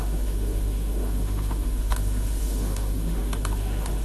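A scattering of sharp clicks from a computer's mouse and keyboard, several bunched together about three and a half seconds in, over a steady low electrical hum.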